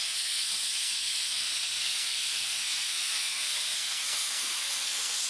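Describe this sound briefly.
Two narrow-gauge steam locomotives hauling a passenger train past, with a loud, steady hiss of steam.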